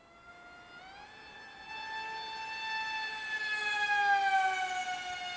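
Electric motor and propeller of a Z84 RC flying wing whining under power: the pitch steps up about half a second in as the throttle opens, gets louder, then slides slowly down over the last few seconds.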